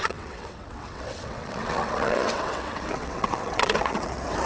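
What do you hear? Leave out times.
Skateboard rolling on smooth concrete, its wheels making a steady rumble.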